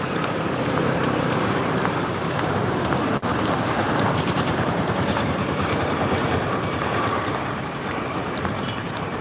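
Steady busy-street noise with vehicle traffic, heard through wind and rubbing on a hand-held phone microphone.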